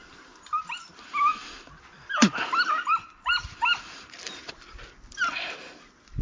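Hunting dogs yipping and baying in quick, short, high calls while chasing a rabbit, with one sharp, loud yelp about two and a half seconds in.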